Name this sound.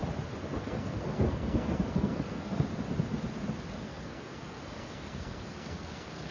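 thunderstorm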